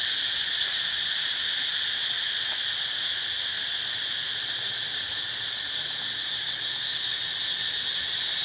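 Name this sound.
insects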